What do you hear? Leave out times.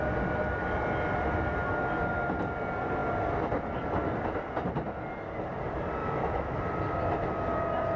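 Kintetsu 8600-series electric train running at speed, heard from inside: steady wheel-and-rail noise with a high whine that slowly shifts in pitch.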